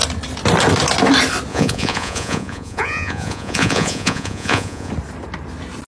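Domestic cat meowing once, about two and a half seconds in, amid scuffling and rustling as it thrashes while tangled in charger cables on a wooden floor.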